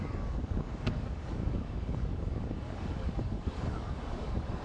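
Wind buffeting the microphone, a loud steady low rumble, with one sharp firework crack about a second in.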